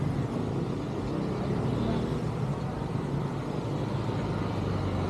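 A motor vehicle engine running steadily at an even pitch.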